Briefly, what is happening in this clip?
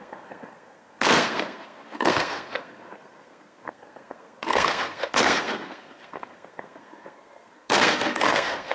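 Aerial firework shells bursting in a display.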